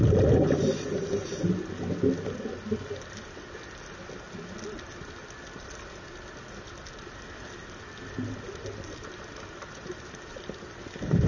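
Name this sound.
scuba bubbles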